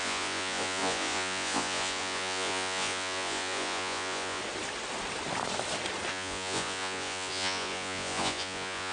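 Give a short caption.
Steady hiss of lake water spilling over the top of an earthen levee and running down a muddy wooded gully. A few sharp snaps and rustles of footsteps through brush stand out.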